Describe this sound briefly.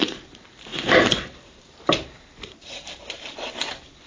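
A knife jointing a raw whole chicken on a wooden chopping board: sharp knocks of the blade against the board.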